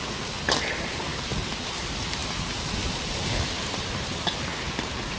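Steady outdoor noise, an even hiss with a low rumble beneath, broken by a few faint clicks, one just under a second in.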